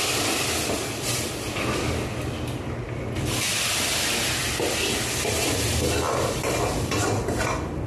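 Hot sesame-oil tempering poured from a kadai into a pot of toor dal kulambu, sizzling hard at the start and again about three and a half seconds in, each burst fading away. A few light metal knocks of the pan follow.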